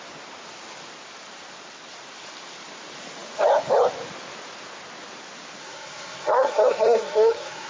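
A dog barks twice in quick succession, then about three seconds later barks four more times in a fast run, over a steady wash of wind and small waves.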